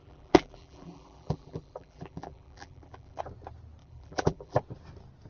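A pry tool clicking and scraping against a small plastic cover on a seat-rail bolt as it is worked at to pop the cover off: a scattering of sharp clicks and taps, the loudest about half a second in and a quick pair near the end.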